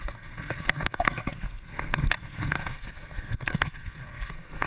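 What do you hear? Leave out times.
Continuous rumble and rattle of a mountain bike ridden fast over a dirt forest trail, with many small knocks and jolts from roots and bumps, and some wind rushing over the microphone.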